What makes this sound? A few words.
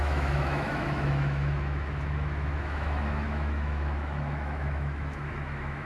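traffic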